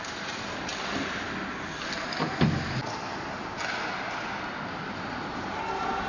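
Ice hockey play in a rink: skates scraping on the ice and sticks clacking, with a heavy thud against the boards about two and a half seconds in.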